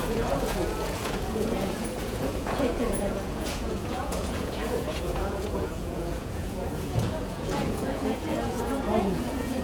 Soundscapes > Urban
Sophia open air market
Sophia open air vegetable market, morning time People, men an women are talking , child, movements. Not many people, Anybody knows what people say?
Bulgaria, field-recording, market, people, Sophia, talking, voices